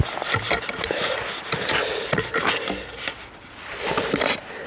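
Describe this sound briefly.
Hands handling a wooden trail logbook box with a metal inner door: a run of irregular clicks and knocks from the door, latch and box.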